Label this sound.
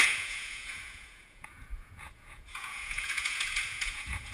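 airsoft gun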